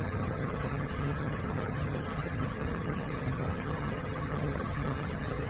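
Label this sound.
rumble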